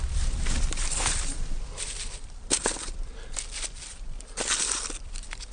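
Dry straw mulch rustling and crackling under hands as garlic cloves are set into the bed, with irregular sharp crackles.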